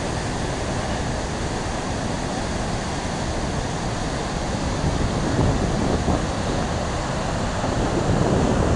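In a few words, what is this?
river rapids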